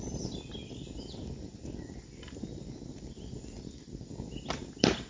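A longbow being loosed: a faint click about four and a half seconds in, then a loud, sharp snap of the bowstring as the arrow is shot, over a steady rushing noise with a few bird chirps near the start.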